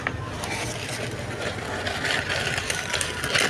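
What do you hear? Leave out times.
Plastic sheeting and dry leaves rustling and crinkling as they are pulled out by hand.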